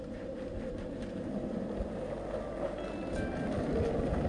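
Urethane wheels of a lie-down street luge board rolling fast on asphalt: a steady rolling noise that grows louder as the board passes close, loudest about four seconds in.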